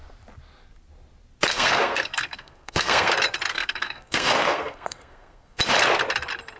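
Four pistol shots from a Hi-Point .45 ACP, spaced about a second and a half apart, each followed by a ringing tail as the steel plate targets are struck and swing over.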